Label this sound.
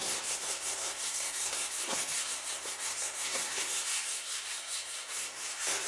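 metal file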